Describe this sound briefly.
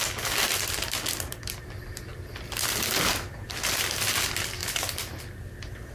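Clear plastic bag crinkling around a jersey as it is handled and opened, in several rustling bursts.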